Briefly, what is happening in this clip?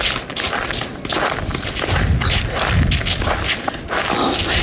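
Footsteps of a person walking along a snowy, slushy path, a steady run of steps.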